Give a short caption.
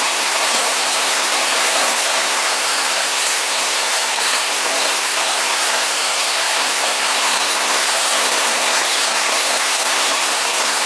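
Steady soft rain falling: an even hiss, mostly high-pitched, with faint ticks of individual drops.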